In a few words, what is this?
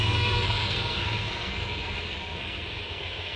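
train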